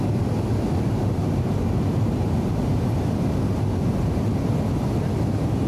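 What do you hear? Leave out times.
Steady cabin roar of an Avro RJ100 on final approach, heard from a window seat over the wing: rushing airflow around the fully extended flaps and the Lycoming LF507 turbofans running.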